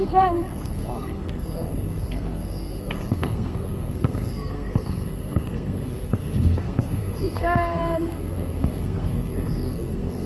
A group of children in the playground, Traffic Sound, Birdsong
Zoom H2n MS +XY
Yuli Township, Hualien County, Taiwan, 7 September 2014